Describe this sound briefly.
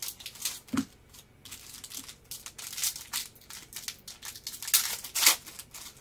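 Foil trading-card packs being torn open and peeled apart by hand, the wrappers crinkling and crackling in irregular spurts, with cards handled between them. A few short soft knocks are scattered through it.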